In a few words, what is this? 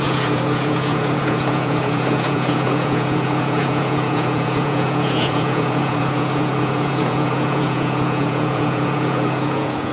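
machine hum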